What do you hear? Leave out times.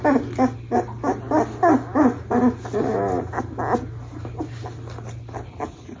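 Seventeen-day-old Labrador retriever puppy crying.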